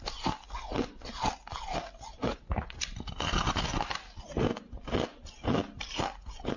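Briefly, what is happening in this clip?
Close-up crunching of frosty crystalline ice being bitten and chewed.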